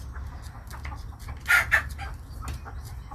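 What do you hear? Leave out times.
Broody Old English Game Bantam hens pecking grain from a plastic bowl and the concrete, a scatter of small clicks.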